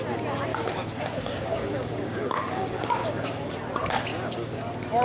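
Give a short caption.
Pickleball rally: paddles striking a plastic pickleball again and again, short sharp pops at an irregular pace, over the chatter of people around the courts and a steady low hum.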